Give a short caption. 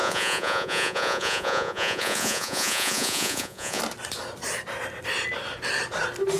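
A person panting heavily, the breaths coming louder and faster.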